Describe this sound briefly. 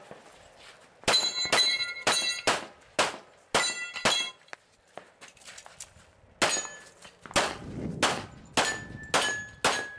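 Rapid pistol fire: about two dozen sharp shots, mostly in quick pairs.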